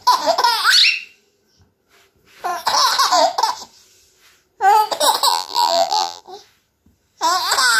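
Baby laughing in four bouts with short silences between them, the last one rising to a high squeal.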